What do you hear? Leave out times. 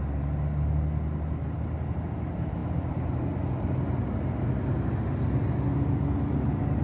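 Diesel cattle trucks driving past on the highway: a low, steady engine drone that swells and eases as the trucks go by.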